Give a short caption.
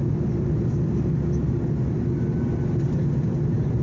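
Steady cabin drone of an Airbus A340-300 airliner in flight after takeoff. The noise of its four CFM56 engines and the passing air, heard through the fuselage, is a loud low rumble with a steady hum.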